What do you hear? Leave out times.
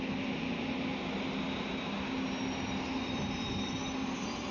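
Frecciarossa ETR500 high-speed electric train moving slowly past, a steady low electric hum from its power car over the rolling noise of the wheels on the rails.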